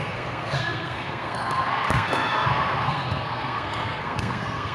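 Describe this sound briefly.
Busy indoor volleyball hall: a steady din of many voices echoing in the large space, with sharp slaps of balls being hit and bouncing on the courts scattered through it.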